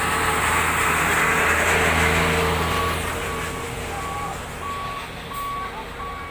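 An Isuzu light box truck drives past close by, its engine loudest about one and a half seconds in and then fading. A truck's reversing alarm beeps steadily, about one and a half beeps a second, standing out once the passing truck has gone.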